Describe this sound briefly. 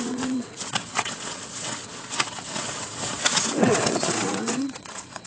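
Plastic bags and bubble-wrap packaging crinkling and rustling as they are rummaged through by hand.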